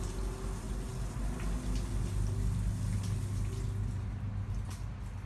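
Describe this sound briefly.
A steady low rumble.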